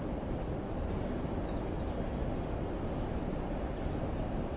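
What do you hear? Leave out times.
Steady rumble of two approaching GM-EMD Class 35-600 diesel locomotives, blended with wind noise on the microphone.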